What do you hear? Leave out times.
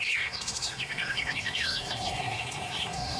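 Songbirds singing.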